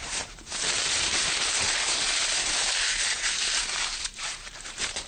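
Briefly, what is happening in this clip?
Paper being crunched and crumpled.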